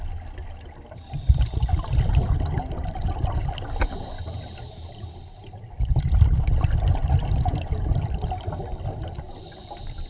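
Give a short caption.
A scuba diver breathing underwater through an open-circuit regulator.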